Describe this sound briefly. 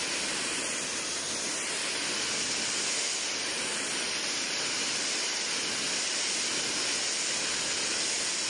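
Electric pressure washer's jet of water blasting a wet concrete yard.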